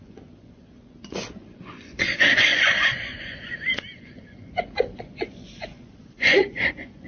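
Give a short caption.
A person laughing in wheezy bursts, with a few sharp clicks and knocks in between.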